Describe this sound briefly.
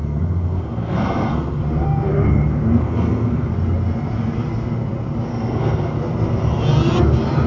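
Steady low rumble of a car driving slowly in city traffic, heard from inside the cabin through a dash cam, with several short louder swells of nearby engines.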